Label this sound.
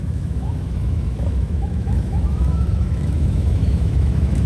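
police motorcycle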